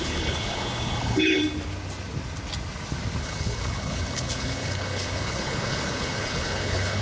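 Vehicle engine running with a steady low rumble as an SUV pulls away along a street, with one short, loud horn toot about a second in.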